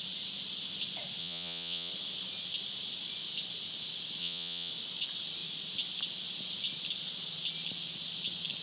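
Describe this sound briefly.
Steady high-pitched chorus of insects.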